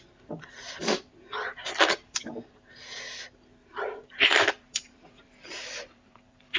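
Close-miked mouth sounds of licking and sucking food off fingers, with lip smacks and several sharp breaths and breathy hisses in between. A faint steady hum runs underneath.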